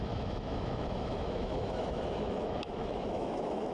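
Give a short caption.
Onboard sound of a gravity-powered speed trike racing downhill: a steady rush of wind and wheels rolling on asphalt.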